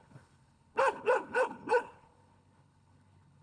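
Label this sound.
dog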